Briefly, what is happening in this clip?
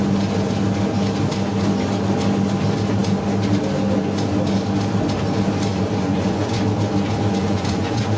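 Motorized naswar (snuff) grinding machine running steadily: a constant motor hum under a continuous rattling clatter as the pestle works the tobacco mix in its tub.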